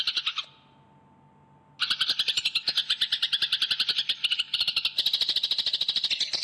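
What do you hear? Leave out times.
Sparrows giving rapid, dense strings of sharp chirps, the agitated calling of fighting sparrows.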